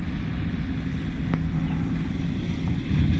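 Motorcycle engine approaching at a distance, a steady low hum that grows louder in the last second or so.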